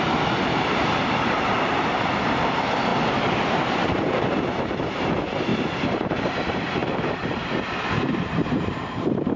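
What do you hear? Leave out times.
Long freight train of tank wagons passing close by, pulled by a BB 26000 electric locomotive: a steady rumble and clatter of wheels on the rails.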